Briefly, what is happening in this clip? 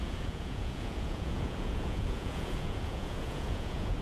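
Rough sea surf breaking and washing continuously, with wind buffeting the microphone as a low rumble.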